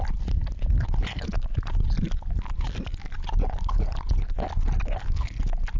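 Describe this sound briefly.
Akita dog eating from a platter of meat and treats close to a microphone: loud, continuous chewing and crunching.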